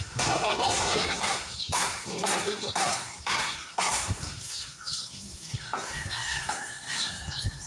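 Irregular knocks and taps from building work on a steel roof frame on scaffolding, about two a second, with faint voices of workers in between.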